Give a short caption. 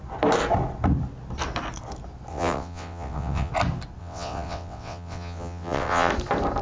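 Cables and plug connectors being handled and pushed into a small metal IoT gateway box: an irregular run of clicks, knocks and cable rattles.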